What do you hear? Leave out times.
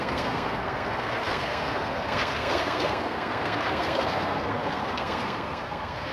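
Choppy river waves slapping against a stone embankment landing and washing over its steps in repeated surges, with wind buffeting the microphone.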